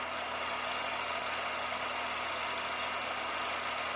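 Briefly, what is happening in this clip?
A steady, unchanging mechanical hum with hiss, holding the same level and pitch throughout with no passing or revving.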